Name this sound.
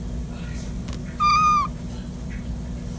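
kitten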